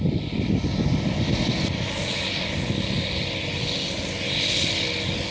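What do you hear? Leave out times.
Claas Jaguar 980 self-propelled forage harvester running under load while chopping standing corn for silage. It makes a steady machine drone with a hum of held tones and a strong hiss over it.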